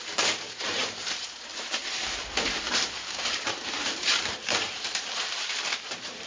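Irregular rustling and crumpling strokes of a cloth being rubbed and bunched against the bare car bodywork, some strokes sharper and louder than others.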